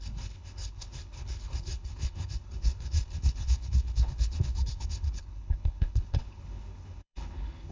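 Hard Parmesan cheese being grated: fast, even rasping strokes, about seven a second. A little past halfway come four sharp taps in quick succession.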